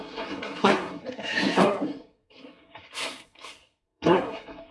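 Handling noises off camera: a series of short knocks and rustles about a second apart, fading to a few faint ones near the end.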